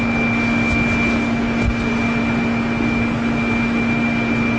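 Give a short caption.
Steady machine hum of a Spinner VC450 vertical machining center standing by: a low drone with a thin high whistle over a noise haze.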